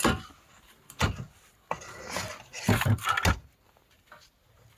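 Knocks and clatter of an ice auger and its parts being handled and lifted out of a sled: a sharp knock about a quarter second in, another just after a second, then a cluster of knocks with rustling around three seconds in.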